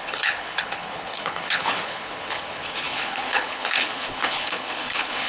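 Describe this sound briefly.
Irregular plastic clicks and clacks from hands working the parts of a Bruder toy garbage truck.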